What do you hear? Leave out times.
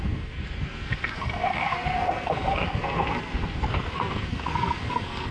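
Strong wind buffeting the microphone in a heavy low rumble.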